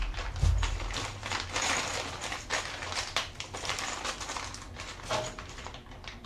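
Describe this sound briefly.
A foot peg extender kit being unpacked by hand: its packaging and small hardware rustle and click.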